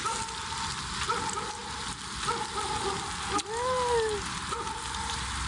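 Thin slices of oxtail sizzling on a grill plate over a wood-burning stove: a steady hiss with many small crackles. A short hummed "mm" from the person eating comes about four seconds in.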